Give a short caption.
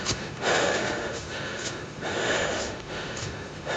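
Heavy breathing close to the microphone.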